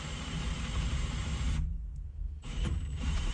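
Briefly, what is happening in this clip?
Cordless drill with a 3/8-inch bit boring out the small discharge hole in a Sanden 709 A/C compressor head, enlarging it so air flows more freely.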